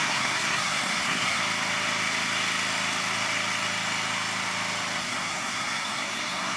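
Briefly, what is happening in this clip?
Small gasoline engine of a walk-behind wire-burying plow running steadily under load as it cuts the wire into the lawn, growing slowly fainter.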